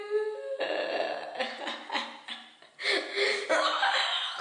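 A boy's voice making a held, drawn-out vocal noise for about a second, then laughing in short choppy bursts.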